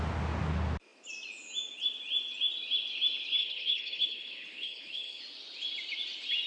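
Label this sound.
songbird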